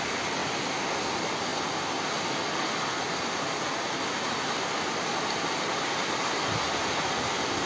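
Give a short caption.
Heavy rain pouring down, a steady hiss that slowly grows louder.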